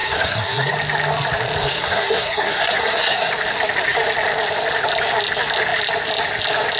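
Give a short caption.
A dense, steady chorus of many frogs calling together, with short sharp calls scattered over it higher up.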